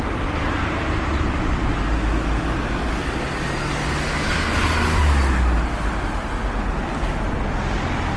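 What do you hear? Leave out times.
City street traffic: a steady low rumble of road noise, with cars passing.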